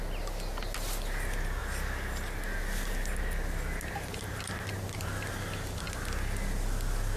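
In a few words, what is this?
crow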